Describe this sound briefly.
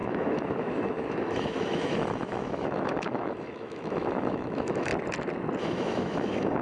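Wind rushing over a handlebar-mounted action camera's microphone on a moving road bike, mixed with tyre and road noise. A steady hum runs underneath, and frequent small clicks and knocks come from the bumps in the road.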